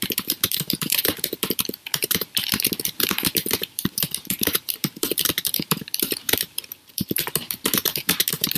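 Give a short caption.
Typing on a computer keyboard.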